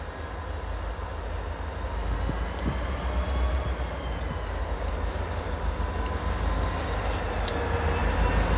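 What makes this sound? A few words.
diesel locomotive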